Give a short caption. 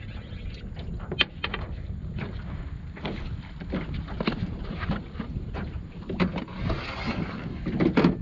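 Wind buffeting the microphone, with irregular knocks and thumps as a person moves about the deck of an aluminum jon boat and handles the anchor pole.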